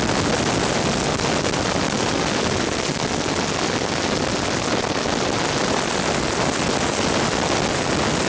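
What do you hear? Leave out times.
Racing vehicle running flat out: a loud, steady rush of engine and wind noise across the microphone.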